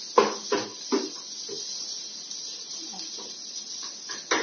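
Wooden spatula knocking and scraping against a nonstick frying pan while stir-frying potato cubes: several short irregular knocks, the loudest about half a second in and near the end, over a steady high hiss.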